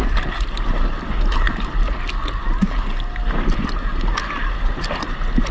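Small waves lapping and sloshing against a floating surfboard, with many small sharp splashes and drips close by. A low steady rumble of wind on the microphone runs underneath.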